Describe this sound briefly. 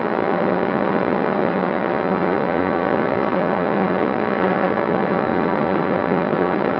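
Multirotor drone's electric motors and propellers whining steadily, heard close up from the camera mounted on the drone, as it hovers carrying a heavy test payload.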